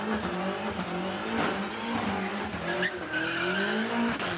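BMW M5 doing a burnout: the engine is held high in the revs, its pitch wavering up and down and climbing near the end, while the spinning rear tyres squeal and hiss on the tarmac.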